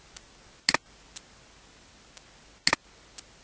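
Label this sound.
computer mouse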